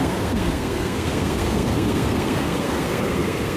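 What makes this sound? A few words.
ocean waves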